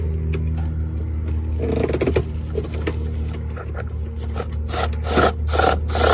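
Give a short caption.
Milwaukee M12 cordless 1/4-inch driver tightening a worm-gear hose clamp on a line-set wall outlet in short trigger bursts.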